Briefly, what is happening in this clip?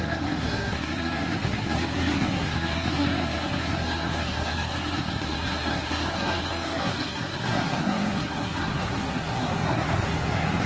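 Sonalika DI-50 RX Supreme tractor's diesel engine running steadily under load while it pulls a rotary tiller through wet paddy mud.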